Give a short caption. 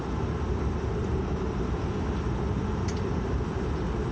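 Cabin sound of a De Havilland Canada Dash 8-400 taxiing, its Pratt & Whitney Canada PW150A turboprop engines and propellers running at low taxi power: a steady, low-pitched drone.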